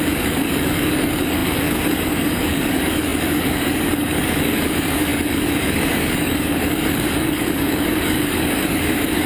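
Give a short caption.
Cessna 152's four-cylinder Lycoming O-235 engine and propeller running steadily in flight, heard from outside the aircraft with wind rushing over the microphone. The pitch holds constant throughout.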